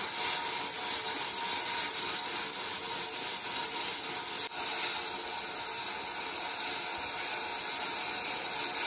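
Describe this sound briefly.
Sandblaster gun blasting abrasive onto a heavily rusted metal figurine in a blast cabinet, stripping off the rust.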